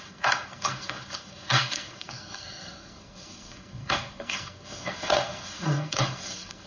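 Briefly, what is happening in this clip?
The bottom cover of an HP Envy 17 laptop being pressed down around its edges, its clips snapping into place with a series of sharp clicks, about seven or eight, irregularly spaced: the sign that the cover is seating.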